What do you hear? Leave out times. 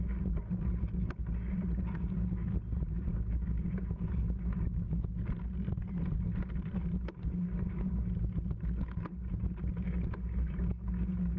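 Mountain bike riding over a rough trail, heard through a camera mounted on the bike: a continuous loud, low rumble and rattle of the tyres and frame, with wind on the microphone.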